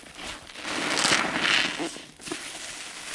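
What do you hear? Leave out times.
Large porous sponges squeezed and kneaded by hand in a basin of foamy laundry-detergent water: wet squelching with crackling foam and dripping, splashing water, coming in irregular squeezes.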